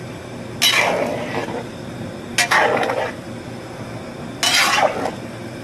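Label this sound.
stirring paddle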